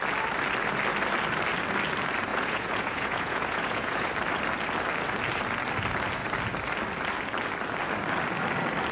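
Theatre audience applauding, a dense, steady clapping throughout. Near the end a single short pitched call stands out above the clapping.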